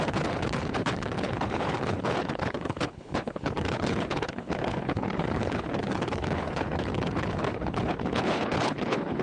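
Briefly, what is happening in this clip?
Gale-force wind of about 36–39 knots buffeting the microphone on an open ship's deck.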